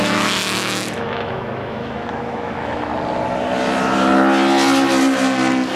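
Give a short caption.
Several historic racing cars driving past one after another at speed. Their engine notes overlap, rising under throttle and dropping sharply in pitch several times with gear changes.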